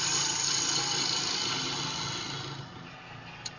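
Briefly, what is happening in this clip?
A turning tool cuts into the inside of a spinning cherry bowl on a wood lathe, making a hissing, shearing sound as shavings come off.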